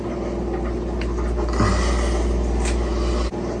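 A steady low hum fills a small room. About two seconds in, a man makes a short, faint closed-mouth 'mm' that falls in pitch, and there are a couple of faint clicks.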